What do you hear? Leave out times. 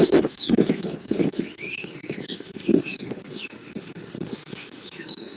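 A crowd of small birds chirping busily, many quick down-slurred calls overlapping one another, over a low rustling and crackling with scattered knocks.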